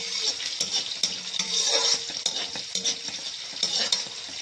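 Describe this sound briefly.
Onions and whole spices frying in mustard oil in a large thick kadhai. The sizzle is steady.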